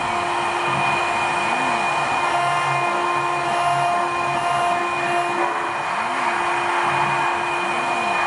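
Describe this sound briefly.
A 6090 CNC engraving machine's spindle whining steadily as its small engraving bit cuts into a brass disc, over a hiss of cutting noise.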